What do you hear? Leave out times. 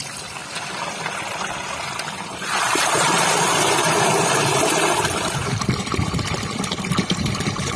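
Spring water running from a pipe and splashing, with vegetables being washed by hand in a metal basin in the flowing water.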